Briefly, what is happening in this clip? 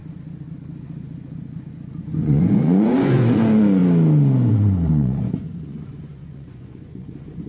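Twin-turbo 2JZ-GTE VVT-i inline-six from a Toyota Aristo, swapped into a Lexus IS300, idling steadily.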